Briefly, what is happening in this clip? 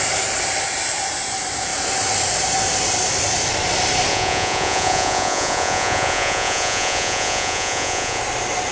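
Freight train of covered wagons rolling past and moving away: a continuous rush of wheels on rail with a steady high tone over it, fading gradually.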